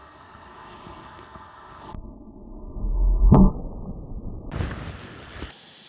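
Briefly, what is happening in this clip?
An iron swung at a golf ball and catching it off the hosel, a shank: a rising swish with a low rumble.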